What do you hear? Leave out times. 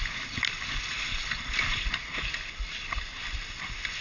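Dog sled gliding over snow.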